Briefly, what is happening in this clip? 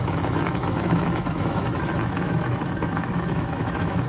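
Chicken in a milky curry sauce bubbling hard in a frying pan: a steady, dense crackle of popping bubbles.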